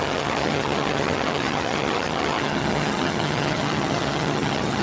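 Mountain waterfall and stream rushing over rocks: a loud, steady rush of falling water. About halfway through it turns fuller and deeper.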